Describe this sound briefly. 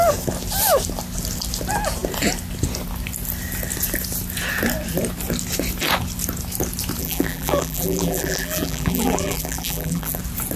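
Mother corgi licking her wet newborn puppy: faint, wet licking and mouthing sounds with a few sharp clicks.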